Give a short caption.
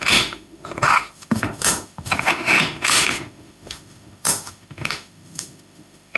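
Irregular sharp clicks, knocks and short scrapes of 3D-printed plastic padlock parts being handled and fitted together. A plastic key is worked in the lock body.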